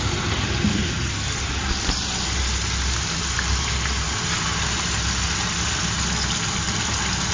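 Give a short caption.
Rice in oily gravy sizzling steadily in a wide pan on a gas burner as it is stirred with a wooden spatula.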